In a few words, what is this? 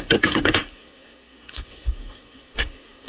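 masking tape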